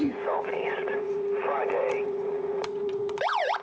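Portable NOAA weather radio with AM band giving a steady hum-like tone, with faint voice-like sounds, then a brief whistle that sweeps down and back up in pitch near the end.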